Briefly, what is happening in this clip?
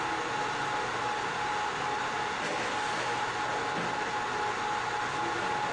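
ZM-R720 BGA rework station's hot-air blower running steadily through a heating profile: an even rush of air with a steady whine.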